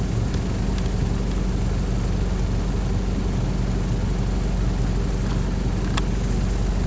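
A vehicle engine idling, a steady low hum, with a faint click about five and a half seconds in.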